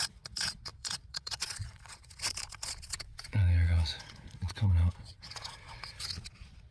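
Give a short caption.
Thin metal pick scraping and picking at hard clay and rock around a loose Herkimer diamond crystal, working it free.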